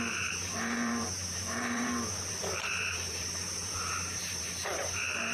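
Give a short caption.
Frogs croaking.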